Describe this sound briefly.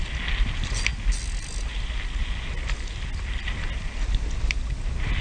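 Water rushing and splashing along a plastic fishing kayak's hull as a hooked stingray tows it, over a steady low rumble of wind buffeting the action camera's microphone.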